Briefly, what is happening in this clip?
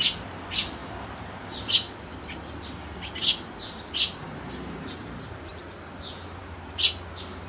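Eurasian tree sparrows chirping: about twenty short, sharp, high chirps at irregular intervals, some coming in quick pairs or threes.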